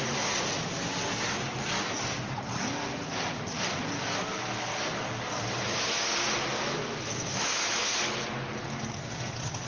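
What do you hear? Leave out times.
Monster truck engines running loud and revving hard.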